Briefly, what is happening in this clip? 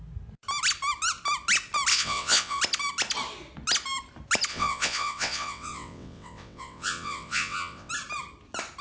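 A dog chewing a squeaky plush toy.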